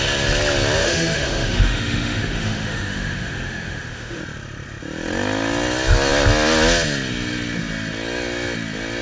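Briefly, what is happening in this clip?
KTM 250 EXC two-stroke dirt bike engine under hard riding.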